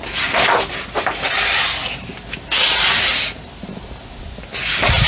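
Paper pages of a thick paperback colouring book being handled and turned: a couple of light ticks, then two soft swishes of paper, and a low thump near the end as the page is turned over and laid flat.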